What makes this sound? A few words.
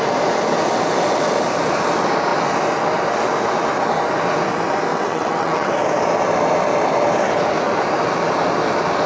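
gas torch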